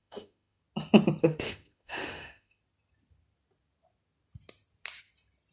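Persian cat sneezing several times in short bursts, the loudest cluster about half a second in. The sneezing is set off by sniffing fresh catnip.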